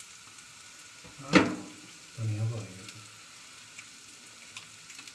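Onion-tomato masala frying in a pan with a low steady sizzle. One sharp knock about one and a half seconds in, and a few light clicks near the end as an egg is cracked open over the pan.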